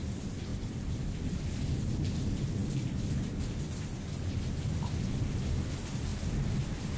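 Heavy rain falling steadily, a continuous hiss with a deep low rumble underneath that swells slightly in the middle.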